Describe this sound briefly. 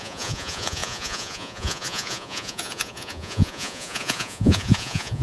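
Wolf Garten scarifying rake's metal tines scratching and scraping through loose soil and dead grass in irregular back-and-forth strokes.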